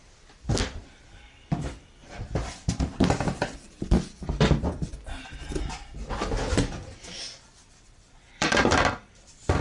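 Irregular knocks, clicks and rustling of handling close to the microphone, with a louder rustling bump just before eight and a half seconds in.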